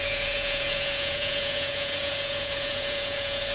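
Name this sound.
deflating inflatable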